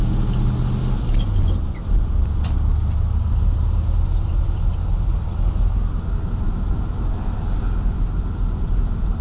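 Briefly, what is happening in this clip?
Truck engine running while driving, heard from inside the cab with road and tyre noise.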